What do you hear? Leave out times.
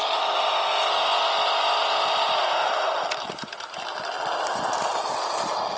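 A 1/18 scale RC rock crawler's electric motor and drivetrain running steadily under throttle as it crawls.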